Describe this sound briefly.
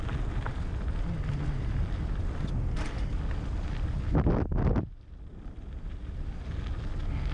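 Wind buffeting the microphone of a head-mounted camera on a mountain bike descending a dirt forest trail, mixed with the rumble and rattle of the bike over the ground. It is a steady rushing noise.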